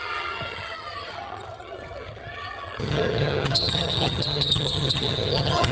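Basketball being dribbled on a gym floor, with voices in the hall around it. About halfway through, the sound jumps to a louder, closer mix with quick sharp ball bounces.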